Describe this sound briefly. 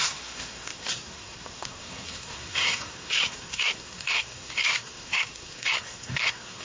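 Salt being ground over raw steaks from a hand-held salt grinder.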